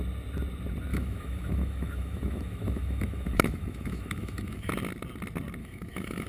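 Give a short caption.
Airbus A330-200 cockpit noise on the landing roll: a steady rumble of the airliner rolling down the runway.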